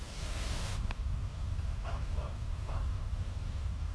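Low rumble of outdoor air and wind on the microphone, with a brief hiss in the first second and three faint, short, distant calls about two to three seconds in.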